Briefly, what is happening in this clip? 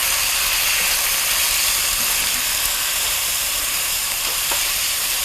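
Beef cubes and onions sizzling in hot oil in a frying pan, stirred with a silicone spatula.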